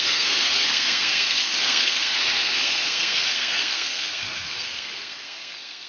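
GWR steam railmotor No. 93 hissing steam steadily as it pulls away, the hiss fading over the last couple of seconds.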